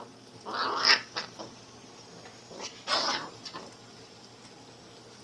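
German shepherd puppies play-fighting, giving a few short, high yips and squeals, loudest about a second in.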